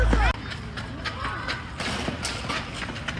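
Children's high voices calling out while playing outdoors, with a few sharp knocks among them. A loud low rumble, like wind on the microphone, cuts off suddenly about half a second in.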